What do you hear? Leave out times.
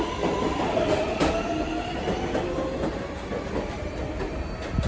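New York City Subway R188 7 train pulling out of an elevated station. Its propulsion whine rises as it picks up speed, holds a steady pitch.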